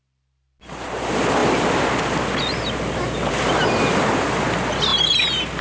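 Steady rushing of surf that starts about a second in out of silence, with a few short high chirps over it.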